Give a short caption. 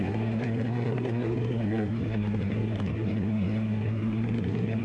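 Hexacopter's six brushless motors and 10-inch propellers droning loudly in flight, heard up close from a camera on the frame.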